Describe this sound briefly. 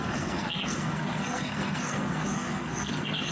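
A steady low hum.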